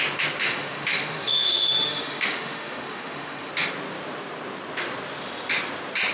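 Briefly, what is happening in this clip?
Chalk writing on a chalkboard: a run of sharp taps and clicks as the letters are struck.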